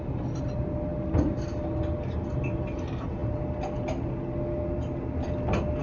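Airbus A320's CFM56 jet engines at takeoff power heard from afar: a steady low rumble with a held tone. Several sharp clicks close to the microphone sound over it.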